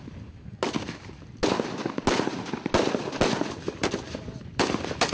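AK-pattern assault rifles firing on a range: a string of single shots at irregular intervals, roughly one every half second to second, starting about half a second in.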